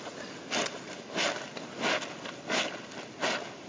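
Wet, soapy clothes being scrubbed by hand against a flat rock: even rubbing strokes, about one every two-thirds of a second.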